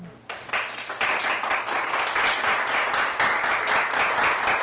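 Applause: several people clapping together, starting about half a second in and carrying on steadily.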